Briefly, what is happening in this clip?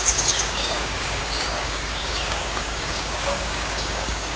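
Tropical forest ambience.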